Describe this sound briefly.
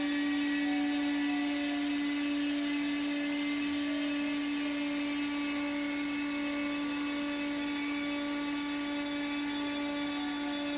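CNC router spindle running with a steady high whine as its bit cuts grooves into MDF, with fainter whines gliding up and down in pitch as the head moves.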